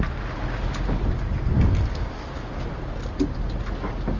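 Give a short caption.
Steady low rumble of wind and sea on the open deck of a fishing boat in rough water, with scattered knocks and muffled voices now and then.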